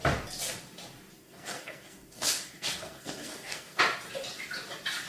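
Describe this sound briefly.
Tap water running and splashing in a sink as food packaging is swirled and rinsed out, with scattered knocks and clatters.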